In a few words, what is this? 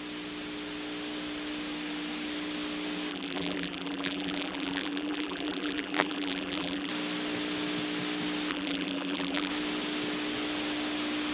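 radio static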